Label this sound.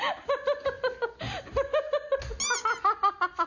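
laughter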